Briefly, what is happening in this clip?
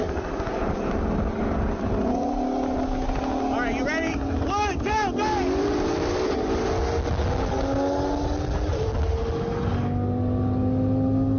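Turbocharged inline-five of a tuned Audi RS3 with a full turbo-back exhaust, heard from the cabin at full throttle in a roll race from 50 mph.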